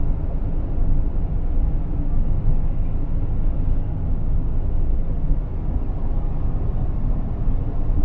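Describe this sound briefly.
Semi truck driving at highway speed, heard from inside the cab: a steady low engine drone with road and tyre noise.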